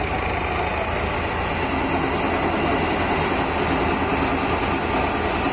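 ShaktiFarm tractor-driven thresher running steadily while threshing paddy. Its drum and cleaning fans are driven by a Sonalika DI 42 RX tractor's engine, making a dense, continuous machine noise with a fast low pulsing.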